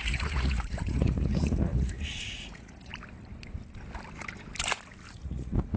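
Water sloshing and splashing as hands work a gill net in shallow water, with wind rumbling on the microphone.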